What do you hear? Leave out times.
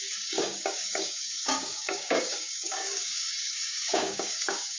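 Chopped tomato and onion sizzling in hot oil in a kadai while a wooden spatula stirs them: a steady sizzle under irregular scraping strokes of the spatula against the pan.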